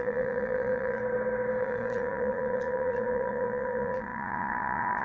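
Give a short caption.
PSK31 digital-mode signals on the 20-metre band, 14.070 MHz, received in upper sideband on a Tecsun PL-990x shortwave radio: several steady audio tones over band hiss.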